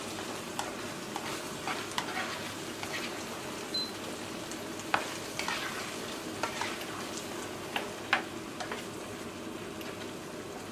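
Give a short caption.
Ground-meat tomato sauce sizzling in a frying pan while a plastic spatula stirs it, scraping and tapping against the pan at irregular moments.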